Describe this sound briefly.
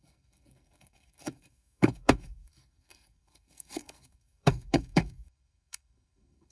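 Hand pressing and tapping rubber patches onto a car's fabric headliner: a series of short dull knocks and thunks, several coming in quick pairs.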